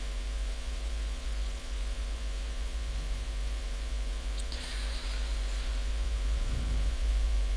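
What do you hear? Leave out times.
Steady electrical mains hum in the microphone signal, low and buzzing with evenly spaced overtones, broken only by a few faint soft bumps.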